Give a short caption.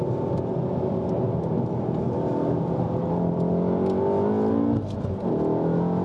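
Volkswagen MK7 Golf R's turbocharged 2.0-litre four-cylinder engine heard from inside the cabin, revving hard under acceleration.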